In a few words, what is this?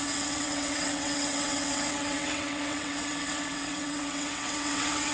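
fly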